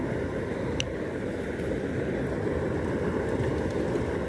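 Water of a small stream flowing with a steady rushing sound, with one faint click about a second in.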